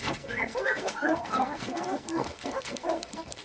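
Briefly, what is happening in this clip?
A litter of three-week-old golden retriever puppies whimpering and giving small yips, many short high calls overlapping one another, with light crinkling of newspaper under them.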